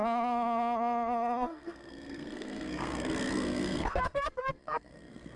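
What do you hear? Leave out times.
Yamaha RX-King 135 two-stroke single-cylinder motorcycle engines running hard on the road, with wind on the microphone.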